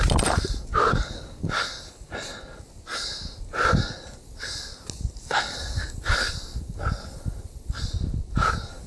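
Skis swishing through deep powder snow in quick, even turns, a soft whoosh about every two-thirds of a second, with one louder whoosh about half a second in.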